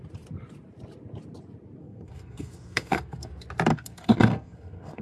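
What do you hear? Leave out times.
Small metal bicycle parts and tools clinking and clattering in scattered runs of sharp clicks.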